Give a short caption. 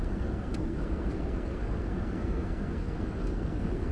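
Steady low rumbling background noise.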